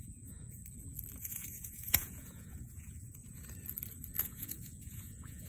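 Low rumble of wind on the microphone with a faint steady high hum, broken twice by a sharp click about two seconds apart.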